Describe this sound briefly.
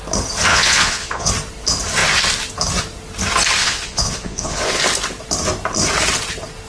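Hands tossing and squeezing chopped onion, chilli and coriander with salt in a stainless steel bowl: repeated wet rustling, crunching strokes at an uneven pace, with the odd sharper tap against the bowl.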